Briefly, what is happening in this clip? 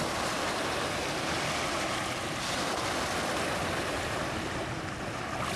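Small waves washing in on a sandy beach.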